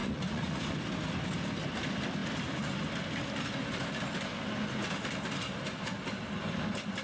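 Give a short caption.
A two-section 2TE116 diesel locomotive runs light past. Its diesel engines drone low and its wheels clack over rail joints and points.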